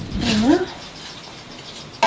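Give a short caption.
Plastic mixing cups, a wooden stir stick and a small metal lid clicking and tapping on a counter as gel coat is mixed with its catalyst: a few sharp clicks.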